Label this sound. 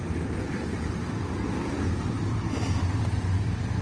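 race car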